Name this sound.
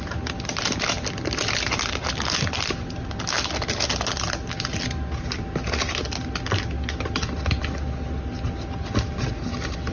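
wrapper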